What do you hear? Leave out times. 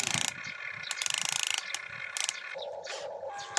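Small electric gear motors of an RC excavator whirring in several short spells as the arm and bucket move, over a steady whine.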